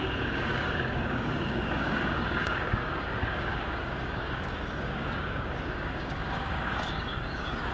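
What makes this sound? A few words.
diesel locomotive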